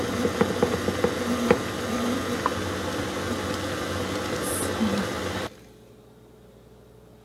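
Electric tilt-head stand mixer running steadily as its paddle beats buttercream, with a few sharp clicks in the first two seconds. It is switched off abruptly about six seconds in.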